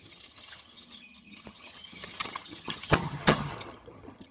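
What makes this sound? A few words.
shotgun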